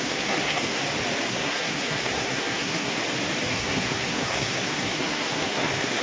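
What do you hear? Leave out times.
Steady rushing of a waterfall: a constant roar of falling water with no breaks or changes.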